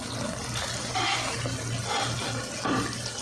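Mutton karahi simmering in an aluminium karahi over the burner: a steady hiss with a low hum underneath, broken by a few light knocks, the sharpest about two and a half seconds in.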